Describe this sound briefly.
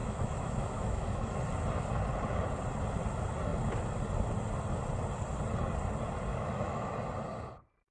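Propane weed burner rigged as a flamethrower, burning liquid propane and jetting flame with a steady rushing roar.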